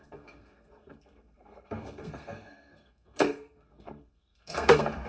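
Plastic wiring-harness connectors on a Razor Dirt Rocket SX500 electric dirt bike being worked apart by hand, with wires and plastic rustling. A sharp click comes about three and a half seconds in, and a louder clatter of handling near the end.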